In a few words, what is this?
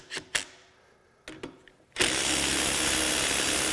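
impact wrench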